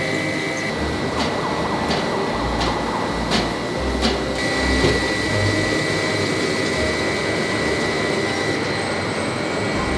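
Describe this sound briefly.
Factory machinery noise from a heavy forging and machining plant: a steady high whine over a dense rumbling hiss, changing abruptly several times.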